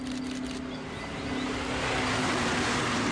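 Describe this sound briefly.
A vehicle passing close by.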